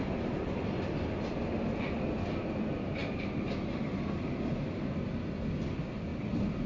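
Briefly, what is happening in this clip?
Steady, loud rumble and rattle inside a moving vehicle, heard in three stretches split by two brief cuts to silence.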